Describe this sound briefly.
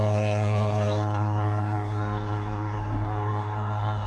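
A boat motor running at a constant speed: a steady low hum with many overtones, over a hiss of wind and water.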